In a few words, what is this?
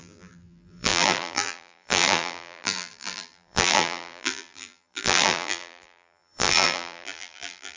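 pistol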